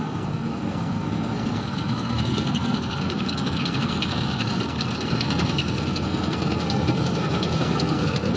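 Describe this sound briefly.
Tractor-mounted combine harvester running in a paddy field.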